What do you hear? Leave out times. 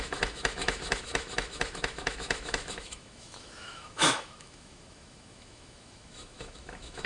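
Hand file rasping over the steel of a 1911 pistol slide clamped in a vise, in runs of quick, even strokes, to fit a sight snugly.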